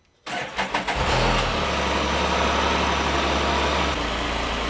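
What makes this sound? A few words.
motorcycle engine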